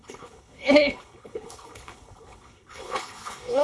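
Water splashing as two boys swim and wade through chest-deep floodwater, growing louder near the end as one churns through it. Two short shouted calls break in, one about a second in and a rising one near the end.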